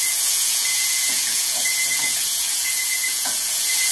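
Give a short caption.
Chicken tenders frying in hot oil in a cast-iron skillet, a steady sizzle as they are turned over with tongs.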